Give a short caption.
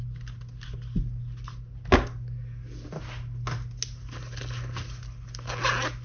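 Handling noise of a DJI Mavic Mini drone and its zip carrying case: plastic clicks, scrapes and rustling.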